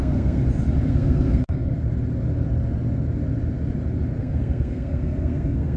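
Steady low rumble of an engine running while travelling, with a brief break about two seconds in where the recording cuts to another stretch of the same kind of sound.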